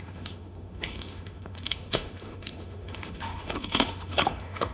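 A hard, iced bone-shaped dog biscuit being snapped into pieces by hand, with the crinkle of its cellophane wrapper: a scatter of sharp cracks and crackles.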